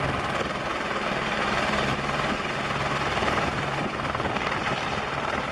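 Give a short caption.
Several Airbus AS350 B3 Écureuil (H125) single-turbine helicopters flying low and hovering, their main rotors and turbines running steadily.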